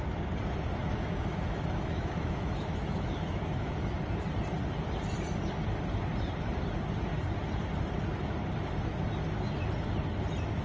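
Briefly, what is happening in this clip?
Diesel locomotive engine idling with a steady low rumble.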